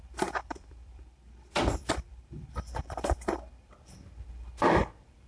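A puzzle cube's cardboard-and-plastic box being handled and the cube taken out of it: a scatter of short, soft rustles and scrapes, with one louder knock or rustle just before the end.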